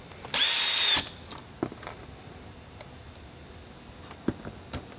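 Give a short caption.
Cordless drill-driver driving screws into the back of a plastic LED lighthead housing.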